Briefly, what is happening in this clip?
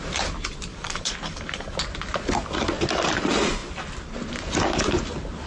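Plastic packaging crinkling and rustling, with scattered clicks and knocks of a hard-shell bicycle handlebar bag's lid, as food in plastic bags and bottles of water are packed into it.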